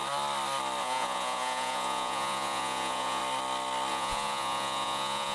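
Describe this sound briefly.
Chainsaw rip-cutting lengthwise along a mahogany plank.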